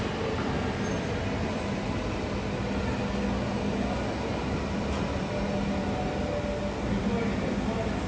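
Boeing 737 MAX airliner's CFM LEAP-1B turbofan engines running at low taxi power, a steady rushing noise with a low, even drone underneath.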